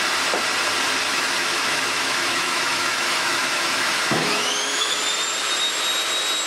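A dust extractor runs steadily. About halfway through, the Evolution Rage 5-S table saw's motor starts: its whine rises quickly and settles into a steady high tone as the blade comes up to speed.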